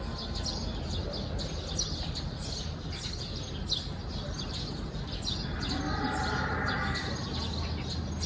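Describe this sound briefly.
Small birds chirping in quick, short notes throughout.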